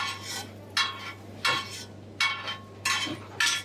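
Metal spatula scraping and pressing on a flat metal tawa in six short strokes, about one every two-thirds of a second, while a stuffed paratha fries in butter with a sizzle.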